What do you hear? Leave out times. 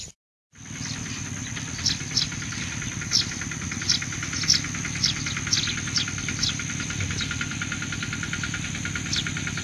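A steady, high-pitched drone of insects, with scattered short bird chirps.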